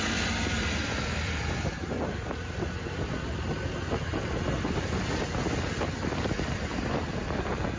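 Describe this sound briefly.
Motorcycle engine running under way.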